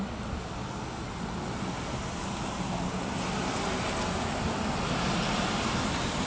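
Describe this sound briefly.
Railway station ambience: a steady low rumble of distant trains and road traffic with no single sharp event.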